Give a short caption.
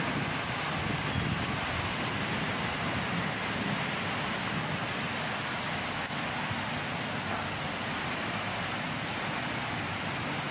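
Heavy rain pouring steadily in a tropical summer storm, an even hiss that holds at one level throughout.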